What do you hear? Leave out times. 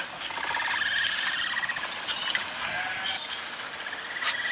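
Capybaras chewing and tearing bamboo-grass leaves: a run of crisp crunches, crackles and rustles, with a few short high chirps over them.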